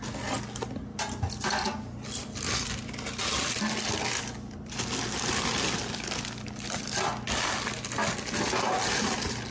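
Small metal costume jewelry pieces clinking together and clear plastic zip bags crinkling as loose pieces are gathered up and put back, with irregular clicks and rustles and one sharper clink about eight and a half seconds in.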